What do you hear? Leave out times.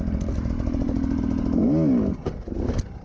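Enduro motorcycle engine revving up and down as the bike is picked slowly over ruts and rocks.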